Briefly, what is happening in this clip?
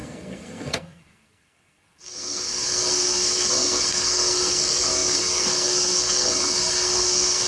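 Citroën 2CV windscreen wiper motor, repaired and running normally.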